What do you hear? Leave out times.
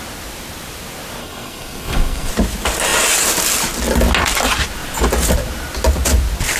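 Handling noises as clothes and stored items are picked up and moved about: rustling and scattered knocks, clicks and thumps at uneven intervals.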